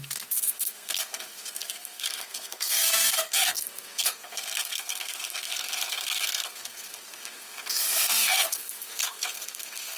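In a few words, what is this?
power drill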